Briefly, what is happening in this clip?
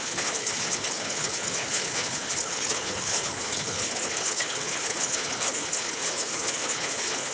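Steady rain falling on grass, weeds and puddles: an even hiss of many fine drops.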